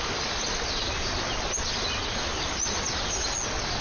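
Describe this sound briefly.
A creek running steadily over rocks.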